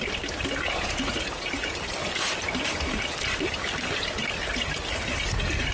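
Steady trickle of running water, with a few sharp clicks and one louder snap about two and a half seconds in.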